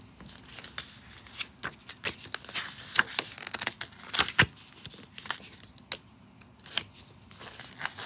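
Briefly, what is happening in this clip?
Paper CD booklet being handled and its pages turned, making irregular rustles and sharp crisp flicks.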